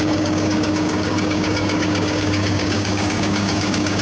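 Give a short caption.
Hydraulic excavator's diesel engine running steadily under working load, heard close up as a constant hum.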